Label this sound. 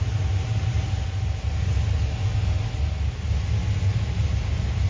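machine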